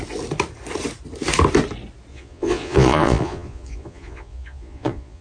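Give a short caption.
Rummaging in a leather handbag: the flap and its contents rustle and scrape in several bursts.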